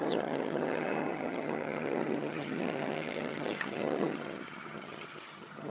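Single-cylinder diesel engine of a two-wheel walking tractor running under load as it pulls a disc plough through dry soil, with wind on the microphone. The sound eases off briefly about five seconds in, then comes back up sharply at the end.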